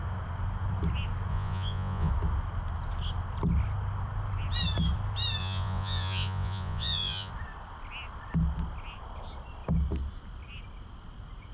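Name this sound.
birds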